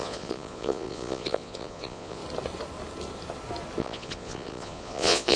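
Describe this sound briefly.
Close-miked mouth sounds of a person biting and chewing a soft, fruit-shaped snow-skin mochi (xuemeiniang): small wet smacks and clicks.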